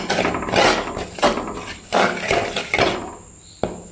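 A spoon stirring and scraping thick spice sauce around a pot, a series of short rasping strokes roughly one every half second to a second, with a sharp click near the end.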